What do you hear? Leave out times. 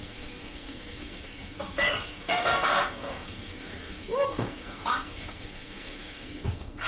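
A steady, loud hiss while coffee is being made, broken by a few short pitched sounds.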